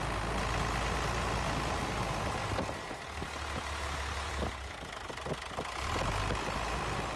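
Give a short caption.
Hino 500 dump truck's diesel engine idling steadily, heard close up at the open oil filler.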